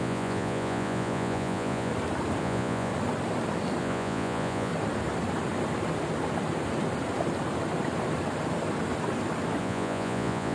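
Steady rushing noise, even throughout, with no distinct sounds standing out.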